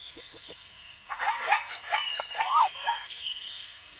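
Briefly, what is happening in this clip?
A string of short animal calls.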